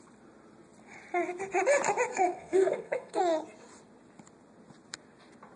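A toddler laughing: a string of about six high-pitched giggles starting about a second in and lasting around two seconds.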